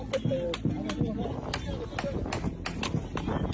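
Gunfire in a firefight: about nine sharp shots over four seconds, unevenly spaced, with voices underneath.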